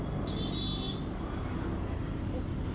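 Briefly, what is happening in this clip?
Motor scooter riding along a road: a loud, steady mix of engine, tyre and wind noise, with passing traffic.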